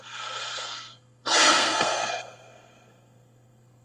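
A man breathing between sentences: a quieter breath in, then a louder, sigh-like breath out about one and a half seconds in.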